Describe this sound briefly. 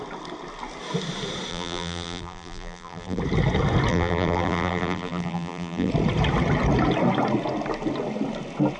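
Scuba regulator breathing underwater.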